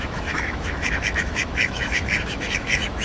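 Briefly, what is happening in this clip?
A flock of ducks quacking in a dense run of short, rapid calls. The recording changes abruptly a few times.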